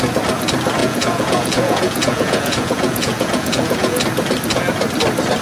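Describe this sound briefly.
Burrell Gold Medal steam tractor's engine running, its crosshead, rods and valve gear giving a fast, steady mechanical clatter of fine, even clicks.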